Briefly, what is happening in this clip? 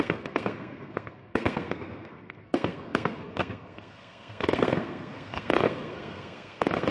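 Fireworks display.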